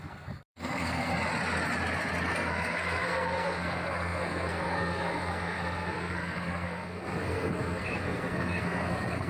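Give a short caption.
Rice combine harvester's diesel engine running steadily close by, a continuous low hum.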